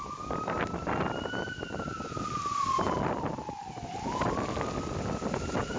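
Fire truck siren wailing in a slow rise and fall: one long climb and drop, then rising again near the end. Heavy wind noise buffets the microphone underneath.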